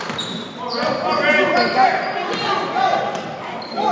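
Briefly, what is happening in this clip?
Spectators' voices in an echoing school gymnasium during a basketball game, with a basketball being dribbled on the hardwood court.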